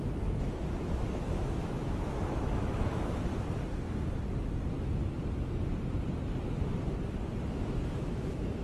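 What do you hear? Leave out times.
Rough ocean surf breaking on a sand beach.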